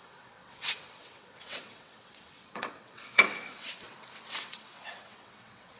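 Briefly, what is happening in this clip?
Steel spanner clinking and knocking against the nut of a traction-engine boiler's hand-hole door as it is nipped up to stop a slight drip. A dozen or so scattered metallic clinks.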